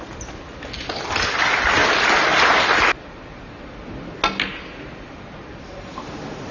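Audience applause that cuts off abruptly. A little over a second later come two sharp clicks of snooker balls in quick succession: the cue tip striking the cue ball, then the cue ball hitting an object ball.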